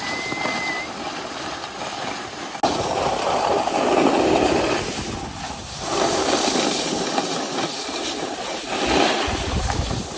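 Skis sliding and scraping over groomed snow during a run, with wind rushing over the microphone; the noise swells and eases in waves.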